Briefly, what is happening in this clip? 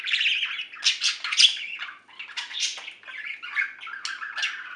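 Pet budgerigars chattering: an unbroken run of quick, varied chirps and calls.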